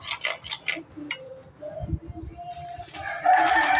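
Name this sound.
rooster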